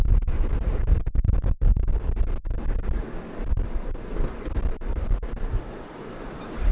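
Wind rushing over the microphone on an open ride-on miniature train, over the rumble of the train running along its track. The sound cuts out for an instant several times in the first three seconds.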